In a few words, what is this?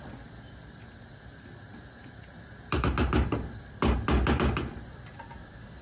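pot and spatula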